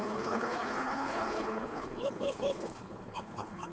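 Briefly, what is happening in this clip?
Audi R8 V10 Plus 5.2-litre V10 cold start: the engine flares up as it catches.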